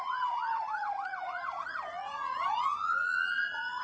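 Sirens of a passing police SUV and other emergency vehicles, more than one sounding at once: a fast yelp of about three cycles a second that stops about two seconds in, over slow rising and falling wails.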